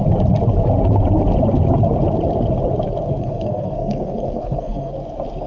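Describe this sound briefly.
Underwater sound of scuba diving.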